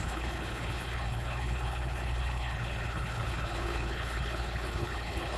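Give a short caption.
Bulldozer's diesel engine running steadily as the machine pushes earth, with brief faint squeals now and then.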